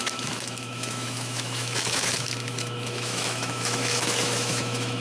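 Crunching, rustling handling noises and scattered clicks, loudest about two seconds in, over a steady low hum.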